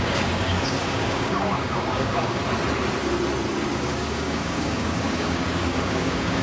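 Steady, loud road traffic noise with a low engine rumble underneath.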